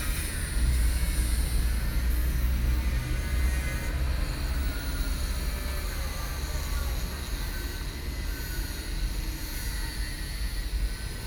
Dongshan Station, Yilan County - Morning town
Sitting in the square in front of the station, Homes under construction across the sound, Followed by a train traveling through, Binaural recordings, Zoom H4n+ Soundman OKM II